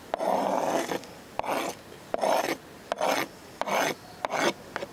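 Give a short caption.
A metal spoon and knife scraping chopped parsley and garlic across a wooden cutting board into a clay bowl.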